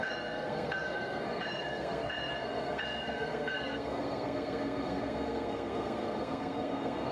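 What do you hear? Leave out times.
NJ Transit PL42AC diesel-electric locomotive's 16-cylinder EMD 710 engine running steadily as the train creeps past at close range.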